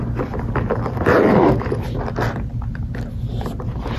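Hands handling a small quilted leather flap bag: faint small taps and rubbing, with one brief crinkle of the paper stuffing inside it about a second in.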